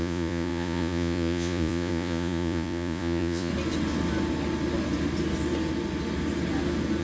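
Steady airliner cabin noise on the ground before takeoff: a low, even rumble and hum from the idling jet engines and cabin air system, with a faint steady whine above it and a few small ticks.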